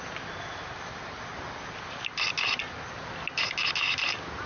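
A camera shutter firing twice in quick bursts, each burst opening with a sharp click and followed by about half a second of rapid clicking, the second burst about a second after the first.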